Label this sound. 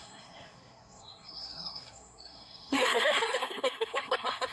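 dog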